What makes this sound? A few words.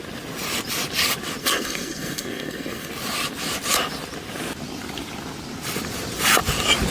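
knife chopping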